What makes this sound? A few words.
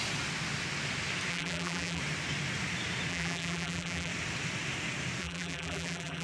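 engine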